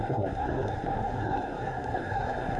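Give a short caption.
Underwater recording of scuba divers' exhaled regulator bubbles: a steady bubbling and gurgling heard dully through the water, with two short knocks.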